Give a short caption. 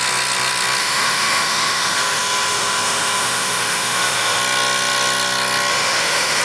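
HILTI 12-volt brushless impact driver with a 5/16 nut setter driving a 6-inch lag screw into a wooden beam, its motor and impact hammer running steadily under load without a break.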